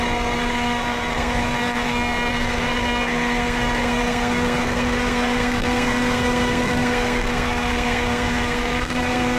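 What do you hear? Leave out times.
Electric motor and pusher propeller of a Sky Shadow S800 FPV flying wing, heard from the onboard camera: a loud, steady hum at nearly constant pitch over the rush of wind.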